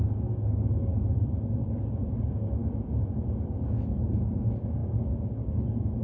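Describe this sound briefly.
Steady low rumble of a running car heard from inside its cabin, with a few faint ticks.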